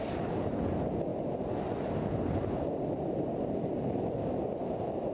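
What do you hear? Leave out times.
Wind rushing over the camera's microphone as a skydiver flies a parachute canopy down toward landing: a loud, steady, low rush of air.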